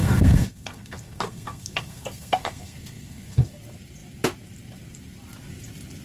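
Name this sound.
frying food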